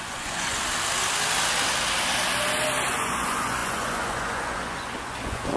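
A car passing on a nearby road: tyre and engine noise swells over a couple of seconds, holds, and fades away.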